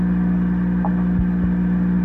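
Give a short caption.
Aquarium pump motor humming steadily, a constant low electrical hum with a few faint ticks.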